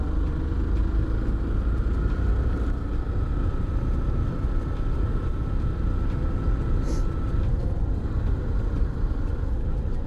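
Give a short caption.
Motorcycle engine running steadily while riding, under a heavy low rumble of wind on the microphone.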